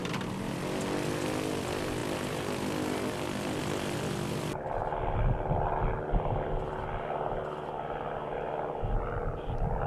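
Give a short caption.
Terrafugia Transition flying car's piston engine and rear pusher propeller running up.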